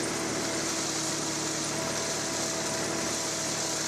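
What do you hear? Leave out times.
Zmaj 214 tractor-drawn one-row corn picker working a row of maize: the tractor engine and the picker's gathering and snapping mechanism run together in a steady mechanical din.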